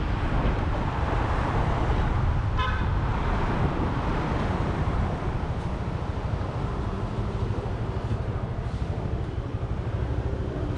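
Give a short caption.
Motor scooter riding along a road with a steady low rumble.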